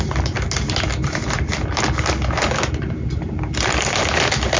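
Scissors snipping through a plastic poly mailer, a run of short crisp cuts with the plastic crinkling. After a brief pause about three seconds in, the plastic crinkles more densely and louder as the bag is opened and handled.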